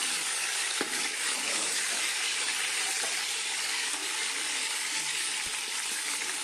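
Raw chicken pieces frying with browned onions in hot ghee in a metal pot: a steady sizzling hiss, with a few faint knocks of the spoon against the pot.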